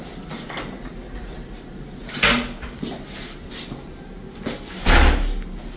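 A door being handled: a sharp knock about two and a half seconds in, then a heavier thud with a low boom a few seconds later, the loudest sound here.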